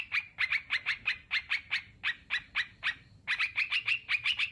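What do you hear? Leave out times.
Lure recording of an olive-winged bulbul (merbah belukar, called trukan or karuwang by bird keepers) calling.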